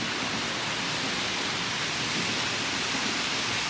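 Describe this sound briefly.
Model trains running on a model railway layout, a steady rain-like rushing noise with no clear rhythm.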